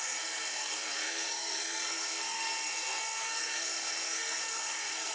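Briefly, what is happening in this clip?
KDS 450 SV electric RC helicopter hovering: the steady, high-pitched whine of its electric motor and gears over the rush of the spinning rotor blades.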